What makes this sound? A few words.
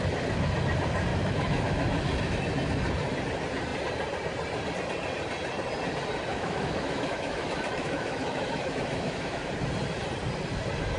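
train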